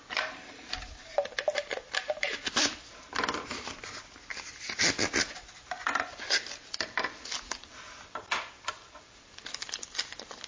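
Hands handling small steel lathe tool holders and hard plastic packaging tubes on a wooden bench: irregular clicks, taps and knocks, with plastic wrap rustling near the end.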